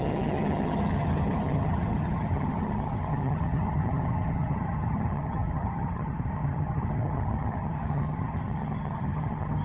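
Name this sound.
birds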